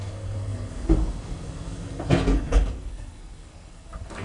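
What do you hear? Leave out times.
Elevator doors working: a thump.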